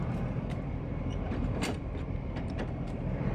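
Semi truck's diesel engine idling, a steady low hum, with a sharp click about halfway through.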